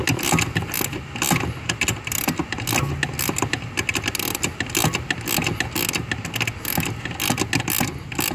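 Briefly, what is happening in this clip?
10 mm ratcheting ring spanner clicking rapidly and steadily as it turns the brake pedal adjuster bolt, tightening it to take up the pedal's free play.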